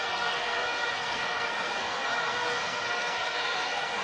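Stadium crowd noise with a steady, unbroken drone of vuvuzelas held over it.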